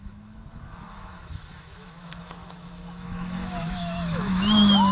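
Lancia Delta HF Integrale Evo Group A rally car's turbocharged four-cylinder engine approaching at speed. It grows louder from about three seconds in, revving up with a brief drop in pitch between gears near the end.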